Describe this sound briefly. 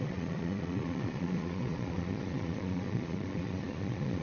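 Steady low rumble of background noise, even throughout, with no distinct knocks or clicks.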